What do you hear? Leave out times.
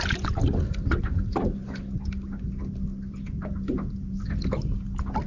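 Water splashing and sloshing, with small knocks, as a bar-tailed flathead is held by the jaw at the surface and released.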